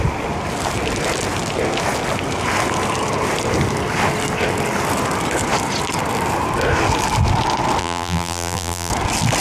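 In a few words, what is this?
wind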